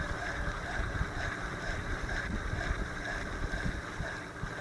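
Wind buffeting the microphone: an uneven, gusty rumble that comes and goes throughout.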